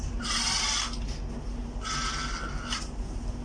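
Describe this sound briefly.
Radio-controlled LESU skid steer loader model working its functions.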